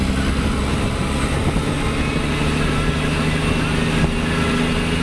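Loaded 1995 Kenworth T800 truck's diesel engine under its Jake brake, a steady low drone heard from the open cab window, its pitch stepping down about one and a half seconds in.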